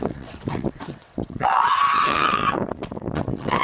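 A person's drawn-out cry or yell, held for about a second in the middle, with a shorter cry near the end. Scuffling knocks come before it.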